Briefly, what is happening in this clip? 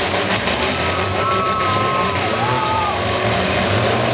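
Several four-cylinder demolition derby cars revving hard as they drive and ram one another, many engine pitches rising and falling at once over a constant din.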